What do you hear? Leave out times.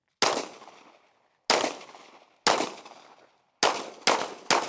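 Six gunshots in two strings of three, one string per target.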